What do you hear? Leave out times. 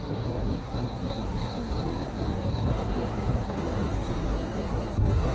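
Wind buffeting the microphone over the steady rush of flowing stream water.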